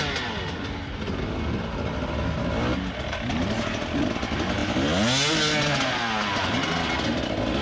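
Enduro dirt bike engines revving, the pitch surging up and falling back again and again as the throttle is worked.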